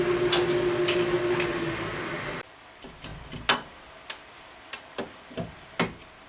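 Metal lathe cutting the tapered head of an engine valve with a form tool: a steady hum over a continuous hiss of cutting, the tool chattering a little. About two and a half seconds in the sound cuts off abruptly, leaving a quiet stretch with a handful of sharp clicks.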